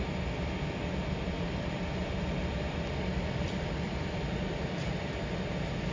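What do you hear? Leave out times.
Steady low mechanical hum with an even hiss: industrial machinery running on a plant floor.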